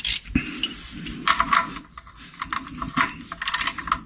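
Socket ratchet clicking in several short bursts as the 17 mm oil drain plug is run back into the oil pan.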